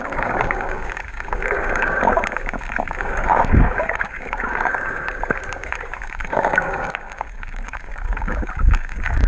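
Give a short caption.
Muffled underwater sound picked up by a camera in its housing: water movement and bubbling.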